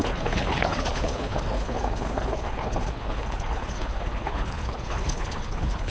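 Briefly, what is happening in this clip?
Suzuki four-wheel drive driving slowly over a rough gravel track: a steady low rumble of engine and body with the tyres crunching on loose stones.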